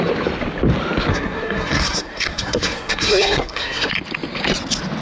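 Handling noise on an action camera: fabric rubbing over the camera and a hand grabbing it, giving irregular knocks and scrapes.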